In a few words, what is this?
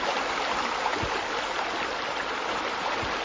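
running water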